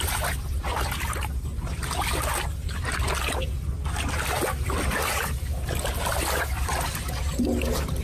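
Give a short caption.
Water trickling and splashing in irregular surges.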